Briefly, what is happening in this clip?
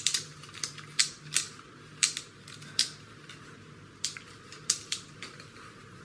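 Plastic model-kit parts and a clear plastic bottle being handled and fitted together: irregular light clicks and taps of hard plastic.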